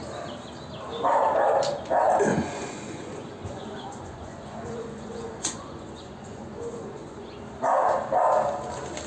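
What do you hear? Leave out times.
A dog barking, mostly in pairs of short barks: two, a long pause, two more.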